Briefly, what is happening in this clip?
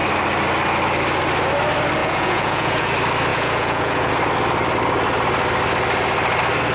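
Red single-cylinder diesel engine running steadily with an even beat, driving a clay brick-making machine through its belt and chain drive.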